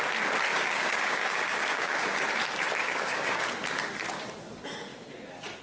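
Audience applauding, a dense patter of many hands clapping that dies away over the last two seconds.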